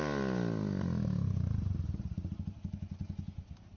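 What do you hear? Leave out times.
Two single-cylinder motorcycles with aftermarket slip-on silencers, a TVS Apache RTR 180 with an SC Project can and a Yamaha R15 V3 with a Leo Vince can, idling and being revved for an exhaust-note comparison.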